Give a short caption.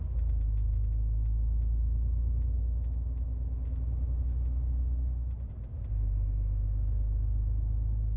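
MAN TGX 470 truck's six-cylinder diesel engine and road noise heard from the cab while driving: a steady, deep drone that dips briefly and shifts pitch a few times.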